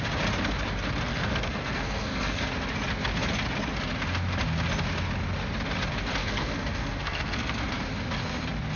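Truck driving on a rough dirt road, heard from inside the cab: a steady engine drone with the cab and body rattling over the bumps. A low engine tone stands out for a moment about halfway through.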